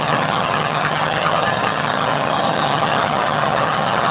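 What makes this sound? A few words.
motorcycle engine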